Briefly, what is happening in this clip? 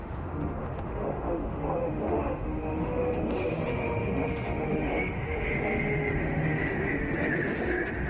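An engine passing at a distance.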